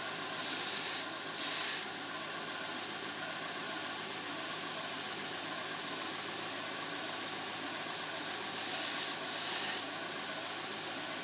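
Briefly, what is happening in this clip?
Large edge belt sander running steadily, its belt giving a loud, even hiss over a motor hum. A few times a brief, harsher grinding rises over it as the metal fret ends on a canjo neck are pressed against the belt to bevel them.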